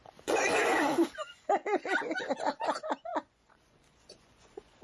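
A woman bursting out laughing: a loud breathy shriek about half a second in, then a quick run of short laughs, followed by a few faint clicks.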